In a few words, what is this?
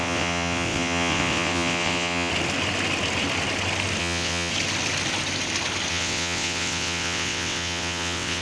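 running water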